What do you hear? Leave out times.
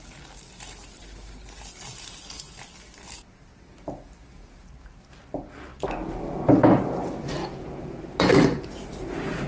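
Water poured into a stainless steel pot onto a block of instant noodles, a faint splashing trickle.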